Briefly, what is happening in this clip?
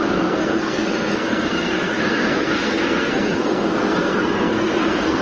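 Air ambulance helicopter running steadily on the ground: a constant turbine whine with several steady tones over a continuous rush of engine and rotor noise.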